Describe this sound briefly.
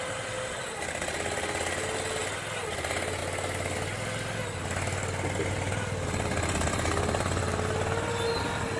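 Diesel engine of a Sherpa 100 mini skid steer running steadily under working load as the machine drives and works its loader bucket, with a faint whine that wavers up and down in pitch.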